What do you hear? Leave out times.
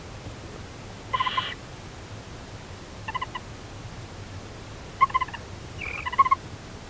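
Barn owls calling at the nest.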